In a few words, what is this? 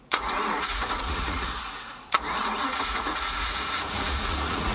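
boat engine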